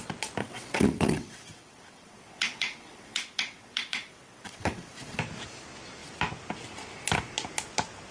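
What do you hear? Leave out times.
Scattered sharp clicks and taps of small hard objects being handled.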